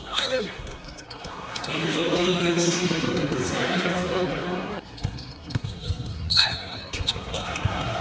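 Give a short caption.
Basketball bouncing on a hardwood court during live play in a large arena, with short repeated thuds and sneaker squeaks, over voices from the stands.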